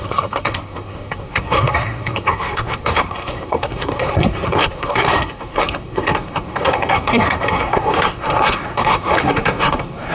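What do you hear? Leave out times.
A coat hanger and wire being fished up through a Jeep Wrangler JK's dashboard trim: scattered small clicks, taps and scrapes of metal against plastic and metal, irregular and without any steady rhythm.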